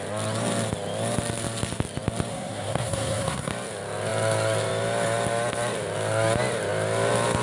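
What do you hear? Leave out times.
Backpack brush cutter powered by a 63cc Koshi two-stroke engine, converted from a go-ped motor, running continuously while cutting thick grass.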